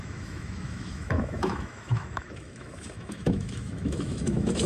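Steady wind and water noise with about five sharp knocks and clicks, the loudest about three and a half seconds in, from the fishing rod and phone being handled.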